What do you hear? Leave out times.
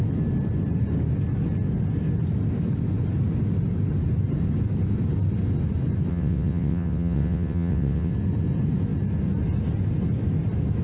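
Steady low rumble of an Airbus A321's engines and airframe, heard from inside the cabin while the airliner taxis.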